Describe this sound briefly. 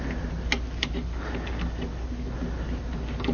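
Light, irregular metal clicks and ticks of a gib adjustment screw being fitted by hand into a bench mill's saddle, over a faint steady low hum.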